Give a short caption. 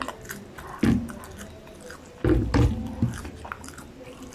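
Close-miked chewing and biting of cheese-coated fried popcorn chicken: wet mouth sounds with light crunches.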